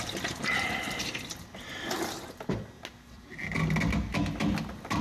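Diesel fuel trickling and dripping from a Fass fuel filter as it is unscrewed by hand from the pump unit's base, with scattered clicks and knocks of handling. The pump sits below the fuel tank, so fuel keeps draining out by gravity once the filter is loosened.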